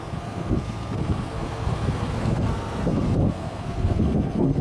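Subaru Legacy B4 2.0GT spec.B's EJ20 turbocharged flat-four engine idling steadily, heard from the open engine bay.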